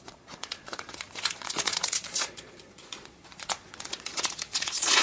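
Foil booster pack wrapper crinkling and tearing as it is opened and crumpled in the hands, with a dense run of crackles that is loudest near the end.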